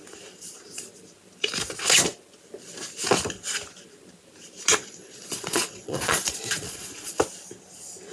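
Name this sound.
handling noise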